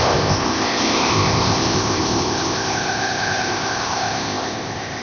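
Diesel engines of tracked rice combine harvesters running hard under load while one machine, bogged in deep paddy mud with its tracks slipping, is towed by another. The engine note dips briefly about a second in and eases off near the end as the pull fails.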